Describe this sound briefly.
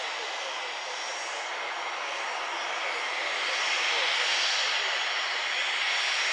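Cirrus SF50 Vision Jet's single turbofan engine running at idle on the ground: a steady rushing hiss with a faint high whine, swelling and easing slowly.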